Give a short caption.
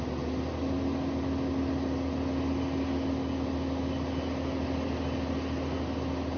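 New Flyer XD60 Xcelsior articulated diesel bus running.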